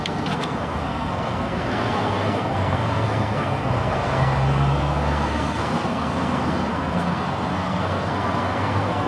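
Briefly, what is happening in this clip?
Steady low road-traffic noise.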